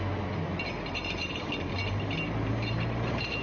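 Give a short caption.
Cable logging yarder running with a low steady hum, with bursts of rapid metallic clinking and ratcheting from its machinery.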